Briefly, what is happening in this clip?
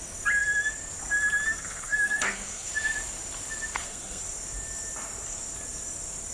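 Jungle ambience: a steady high-pitched chorus of insects.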